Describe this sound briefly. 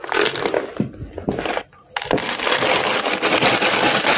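Loud rustling and rattling: a short burst.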